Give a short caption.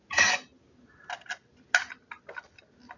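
Hard plastic toy train tender parts, the body and chassis, clicking and tapping against each other as they are handled and pressed together.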